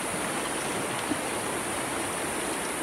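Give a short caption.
Shallow mountain river flowing steadily over its stony bed, an even rush of water.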